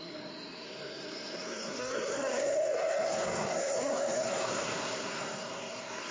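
An 80 mm electric ducted fan in an RC jet spooling up to full throttle for its takeoff run, a whine rising steadily in pitch. It is loudest about two and a half seconds in, then fades and falls in pitch as the jet climbs away.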